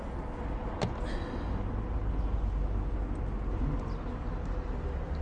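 Outdoor car-park background: a steady low rumble of wind and distant traffic with a faint steady hum. A sharp click comes about half a second in and another near the end as the coaxial cable and its fittings are handled.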